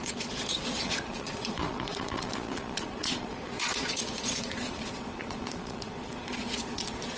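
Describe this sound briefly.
Sharp metal clicks and clinks from small engine parts and tools being handled on the bench during disassembly of a Saito FA-82 model engine. A few isolated clicks.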